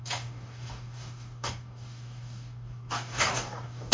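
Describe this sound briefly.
Paper towels being pulled and torn from a roll: a few light clicks and rustles.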